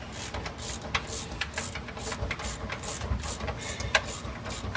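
Irregular sharp metallic clicks and scrapes, a few a second, as a bolt is worked by hand into a leaf-spring mounting hole in a Ford Mustang's chassis that is clogged with body putty.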